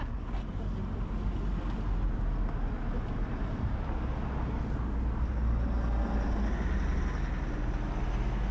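Steady low rumble of a car, with wind noise on the microphone, getting slightly louder toward the end.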